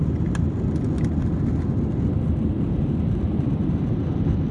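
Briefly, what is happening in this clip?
Steady airliner cabin noise during the climb-out: an even low rumble of engines and rushing air, heard from inside the cabin.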